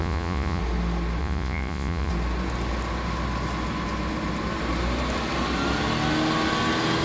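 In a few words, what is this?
bus engine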